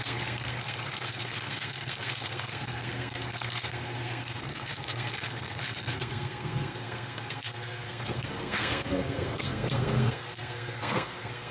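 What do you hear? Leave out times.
Small clicks, rustles and light metallic clinks as a new 6302 ball bearing is taken out of its box and handled in gloved hands, over a steady low hum.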